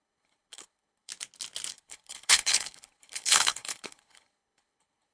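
Foil wrapper of a Panini football trading-card pack being torn open and crinkled by hand: a run of crackling rustles starts about a second in, with two loudest rips around the middle, and stops shortly before the end.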